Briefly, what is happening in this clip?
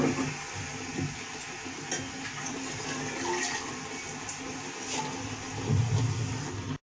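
A slotted metal spoon stirring and scraping soya chaap through thick masala in a metal kadhai, with a steady sizzle as a little just-added water cooks into the hot masala.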